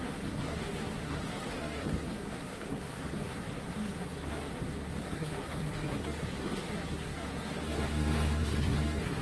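Motorboat engine running at a steady speed under a haze of water and wind noise, swelling louder for a moment near the end.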